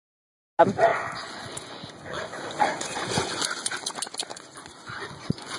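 Silence, then about half a second in, dogs at close quarters with a few short vocal sounds among scattered clicks and rustling.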